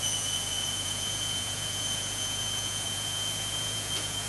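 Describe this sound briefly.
A 2001 Jeep Cherokee's 4.0-litre inline-six is running with a loud, high-pitched, almost tea-kettle-like whistle from the engine bay.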